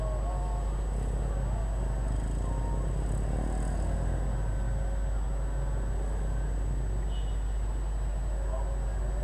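Town street traffic, with motorcycles and cars passing through a roundabout, over a steady low rumble. A thin, steady high-pitched whine runs underneath.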